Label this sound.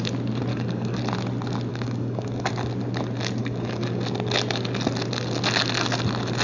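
plastic wrapper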